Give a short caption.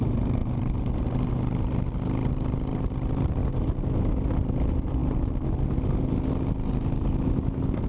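Cruiser motorcycle engine running at a steady road speed, with wind rumbling on the microphone.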